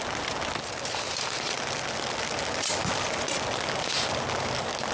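Steady rain falling in a forest: an even hiss with scattered drops ticking close by, and a couple of louder sharp knocks about three and four seconds in.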